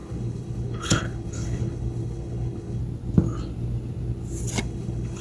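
Magic: The Gathering cards being slid and flipped in the hands: soft rubbing of card stock with a few light clicks, over a faint steady low hum.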